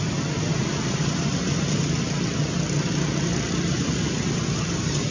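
Steady outdoor background noise: a low rumble under a constant hiss, unchanging throughout.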